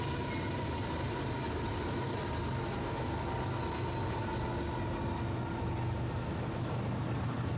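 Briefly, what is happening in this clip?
Union Pacific freight train passing close by.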